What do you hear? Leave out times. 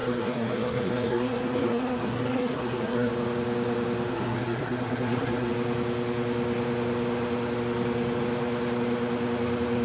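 A steady machine hum with a few fixed tones over a soft hiss, unchanging throughout.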